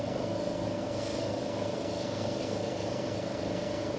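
Torrent 400 parts washer running: a steady pump hum with the hiss of its pressurised water spray on the parts inside the cabinet.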